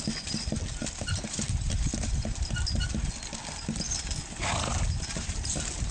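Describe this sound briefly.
Hooves of a six-horse draft team thudding irregularly on soft, freshly plowed ground as the hitch walks by pulling a riding plow.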